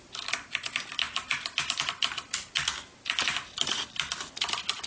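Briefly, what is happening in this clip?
Fast, continuous typing on an MSI GK80 mechanical gaming keyboard with Cherry MX Red linear switches.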